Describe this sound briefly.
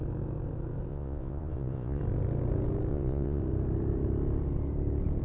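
Yamaha Scorpio's single-cylinder four-stroke engine running under way in traffic.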